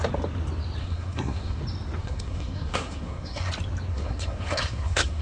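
Shallow stream trickling over rocks, with a few sharp clicks and knocks scattered through.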